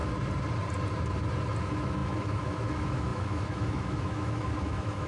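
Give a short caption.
Steady low hum and rumble from kitchen equipment.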